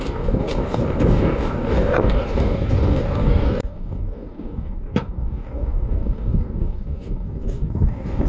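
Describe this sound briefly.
Wind buffeting the microphone with a heavy, gusting rumble, mixed with scattered clicks, scrapes and clatter of food and utensils being handled in a pan on a portable gas stove.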